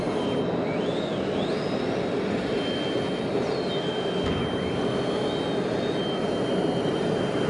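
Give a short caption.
1:8 scale radio-controlled Caterpillar 988F wheel loader model working a dirt pile. Its motors whine in high thin tones that rise and fall in pitch, over a steady din of hall noise.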